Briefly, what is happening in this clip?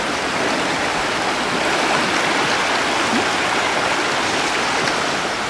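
Small waves washing against a rocky shore.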